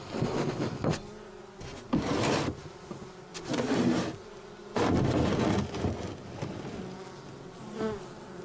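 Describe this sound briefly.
Honeybee colony humming steadily inside a frameless Japanese box hive. A few short knocks and rustles break in.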